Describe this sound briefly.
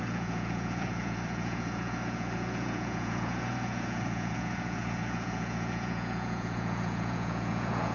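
Small wheel loader's engine running steadily as the machine drives and works its bucket, its note shifting a few times.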